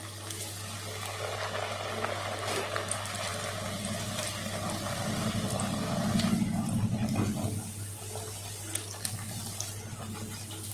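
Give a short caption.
A multigrain puri deep-frying in hot oil in a kadai.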